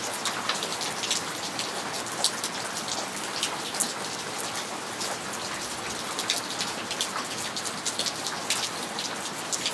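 Steady rainfall, with many individual drops striking sharply and irregularly.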